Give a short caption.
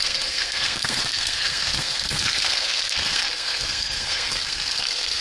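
Haibike Xduro SL 29er electric mountain bike ridden fast along a dirt trail: tyres crackling and hissing over grit and small stones with many small clicks and rattles, wind buffeting the helmet-mounted microphone, and a faint steady whine underneath.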